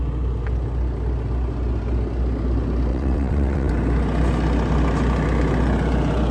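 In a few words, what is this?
excavator engine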